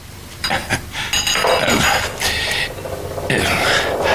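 A few light clinks and knocks, separated by brief stretches of soft rustling.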